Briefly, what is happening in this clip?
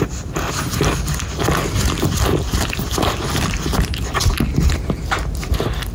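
A cat chewing and licking raw horse meat from a paper cup: a run of faint small clicks and smacks.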